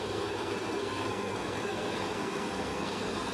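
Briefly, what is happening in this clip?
Heavy loaded diesel dump trucks climbing a hill under load, their engines running with a steady drone as a Mitsubishi Fuso dump truck passes close.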